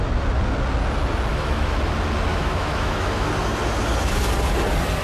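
Large multirotor camera drone's motors and carbon propellers running, a loud steady rotor-wash rumble with a brief swell about four seconds in.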